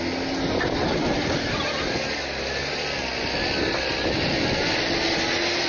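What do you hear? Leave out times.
Diesel engine of a truck-mounted borewell drilling rig idling steadily.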